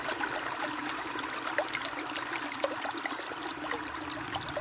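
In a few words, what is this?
water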